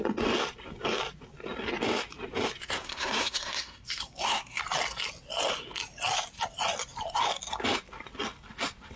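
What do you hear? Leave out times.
Carbonated ice being bitten and chewed close to the microphone: dense runs of sharp, crisp crunches with a couple of short lulls between mouthfuls.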